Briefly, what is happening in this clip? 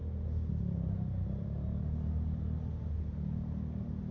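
Steady low motor rumble with a level hum.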